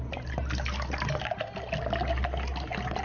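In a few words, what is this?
pouring water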